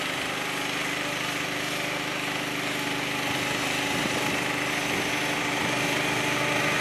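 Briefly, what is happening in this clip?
Small engine of an EZ Mover Turbo motorized shed dolly running steadily under load while pushing a shed, growing gradually louder as it comes closer.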